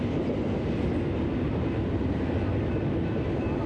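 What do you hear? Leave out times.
Double-stack intermodal freight train rolling past, a loud, steady rumble of steel wheels on the rails as the container cars go by.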